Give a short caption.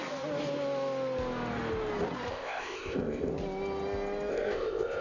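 Pagani Zonda's AMG V12 engine on track.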